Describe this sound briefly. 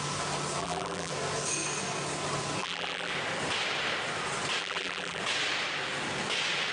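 Popcorn machine running: a steady low hum.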